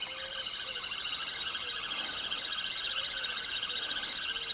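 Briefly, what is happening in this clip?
Spinning reel on a feeder rod being cranked steadily to bring in a hooked fish: a continuous high-pitched whir from the reel.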